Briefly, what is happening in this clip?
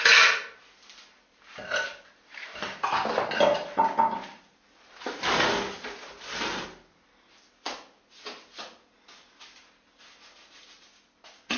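A small trowel scraping and spreading mortar around stone floor slabs, in irregular strokes with occasional sharp knocks.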